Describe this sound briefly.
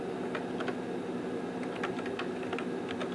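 Computer keyboard keystrokes as commands are typed at a terminal: scattered key presses.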